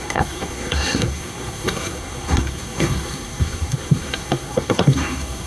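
Handling noise from a die-cast toy car's box with a clear plastic window: scattered clicks, taps and crinkles of the packaging as it is moved and turned, the sharpest a little under half a second in and about five seconds in.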